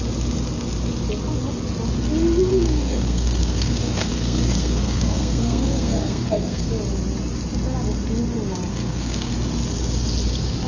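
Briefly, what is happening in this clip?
Pork sizzling on a round barbecue grill plate over charcoal, a steady frying hiss, with faint voices in the background.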